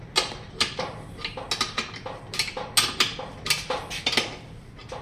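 Irregular metallic clicks, about two or three a second, of a wrench working the nut along the threaded rod of a frame-spreader tool. The tool is forcing the rear dropouts of a Stacyc balance-bike frame apart to take a wider hub motor.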